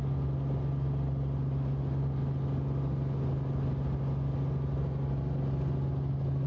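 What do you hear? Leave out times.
Robinson helicopter engine and rotors running steadily, heard from inside the cabin: a loud, constant drone with one strong low hum.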